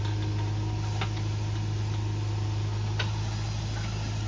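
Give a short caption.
Diesel engine of a JCB 3DX backhoe loader running steadily under load while it digs and loads soil, with a few sharp metallic knocks from the working machine.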